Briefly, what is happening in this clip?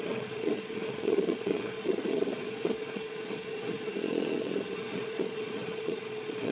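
Kenwood electric hand mixer running steadily, its beaters whipping egg whites in a stainless steel bowl, with a constant motor hum.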